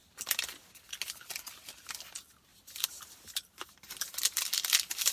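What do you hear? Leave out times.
Close-up chewing and crunching of a snack, with stretches of crinkling from a plastic snack wrapper being handled.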